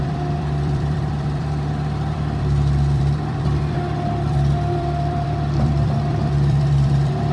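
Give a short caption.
Bobcat T190 compact track loader's diesel engine running under changing load, its pitch and level shifting as the machine drives and pushes its bucket into a gravel pile.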